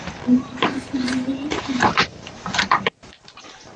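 A large sheet of paper rustling and crinkling as it is bent and handled, with a few sharp crackles, mixed with a child's faint brief vocal sounds. The sound drops out abruptly about three seconds in.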